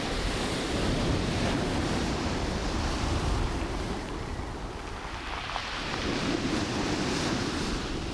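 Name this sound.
ocean waves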